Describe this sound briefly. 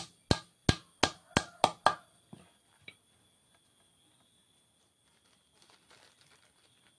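Hammer striking a thin wooden strip resting on a wooden block.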